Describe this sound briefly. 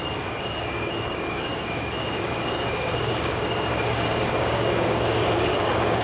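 Diesel-electric locomotive 42101's engine running, heard approaching.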